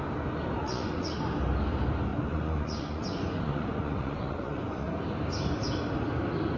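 A bird calls three times, each call a pair of short, high, falling notes, over a steady background hum of outdoor noise.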